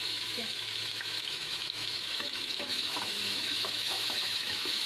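Sliced onions and ginger-garlic paste frying in ghee in a pressure cooker pot, with a steady sizzle and a wooden spoon stirring and lightly scraping the pot.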